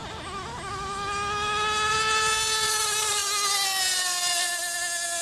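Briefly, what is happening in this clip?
CMB 91 two-stroke nitro engine of an Eagle rigger RC racing boat running flat out on a high-speed pass.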